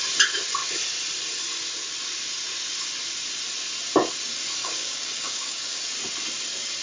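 Tap water running steadily into a deep stainless-steel pan, a continuous hiss as the pan fills. A single knock stands out about four seconds in, with a few fainter ones around it.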